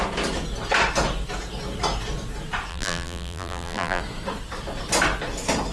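Drill press bit boring into a steel bolt clamped between nuts in a vise, giving irregular short squeaks and clicks as it cuts, the loudest about a second in.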